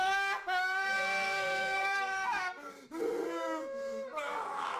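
Two men wailing and sobbing loudly, open-mouthed: one long held wail of about two and a half seconds, then shorter broken cries.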